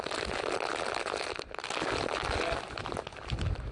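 Hurricane wind and heavy driving rain, the wind buffeting the microphone into a dense crackling rush, with a deeper rumble of a gust building near the end.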